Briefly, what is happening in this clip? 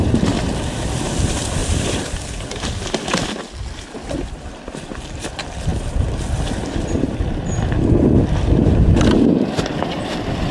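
Enduro motorcycle engine running under changing throttle on a trail ride, with wind rumble on the microphone.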